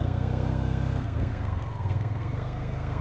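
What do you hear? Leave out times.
Motorcycle engine running under load on a rough gravel climb, its pitch rising and falling with the throttle.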